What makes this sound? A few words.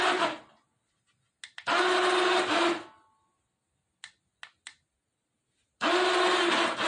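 electric motor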